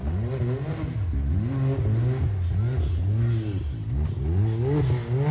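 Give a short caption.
Race UTV's engine revving up and down again and again as it works over the dirt course.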